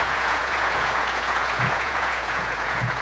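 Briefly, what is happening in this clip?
An audience applauding steadily.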